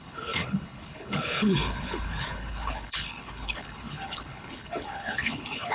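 A person chewing and making wet mouth sounds while eating fufu with okro and ogbono soup by hand, with a few short clicks, the sharpest about three seconds in.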